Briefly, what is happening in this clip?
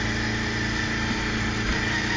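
ATV engine running at a steady pace while riding along a rocky dirt trail, a constant drone that barely changes in pitch.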